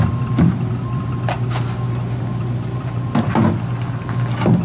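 A few short, sharp knocks as hands handle and strike a wooden box built from 2x6 boards, the loudest about three and a half seconds in, over a steady low hum.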